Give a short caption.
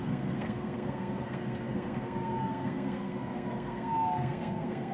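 Tram heard from inside the car.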